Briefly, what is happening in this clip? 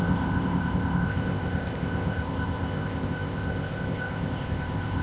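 Steady cabin noise of a Boeing 737-800 during pushback: a low rumble and hum with a few steady high tones over it.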